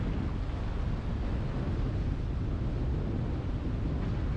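Strong wind buffeting the microphone in a steady low rumble, over the wash of sea waves against a concrete jetty.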